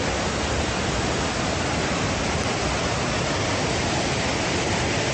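River water rushing over rocky rapids: a steady, even rush.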